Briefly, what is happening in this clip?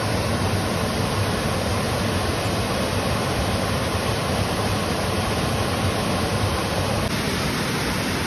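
Water of a rocky creek cascade rushing steadily down into a pool, a constant wash of falling water.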